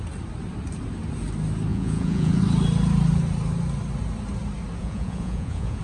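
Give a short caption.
Street traffic.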